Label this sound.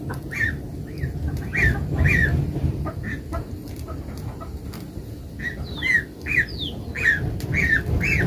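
bird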